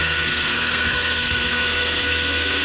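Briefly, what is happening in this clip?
Corded electric car polisher running steadily with its pad on a car's painted hood, buffing an all-in-one polish into the paint. It makes a constant motor whine whose low hum swells and eases slightly at times.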